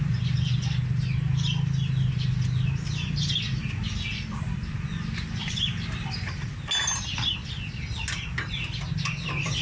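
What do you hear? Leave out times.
Birds chirping over a steady low hum.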